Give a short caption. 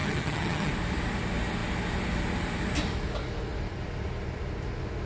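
Cabin noise inside a NovaBus LFS hybrid-electric city bus.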